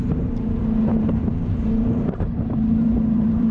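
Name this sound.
boat engine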